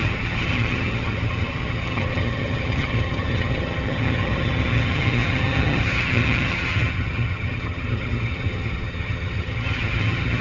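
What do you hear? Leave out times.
Motorcycle engine running under way, its pitch rising and falling with the throttle, under heavy wind buffeting on the microphone.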